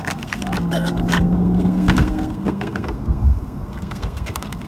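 Vinyl mobile-home skirting panel clicking and knocking as it is worked by hand down into its bottom track: a run of irregular light clicks. A low steady hum sounds under it for about two seconds in the middle.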